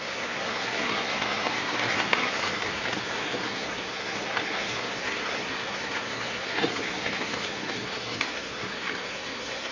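Steady rain falling on ivy and poplar leaves: an even hiss with many small drops ticking.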